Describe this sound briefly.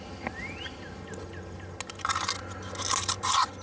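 Wooden beehive equipment and glass feeder jars being handled: a string of sharp knocks, clinks and scrapes as jars are set down on the wooden inner cover and a hive box is lowered into place, with rustling between.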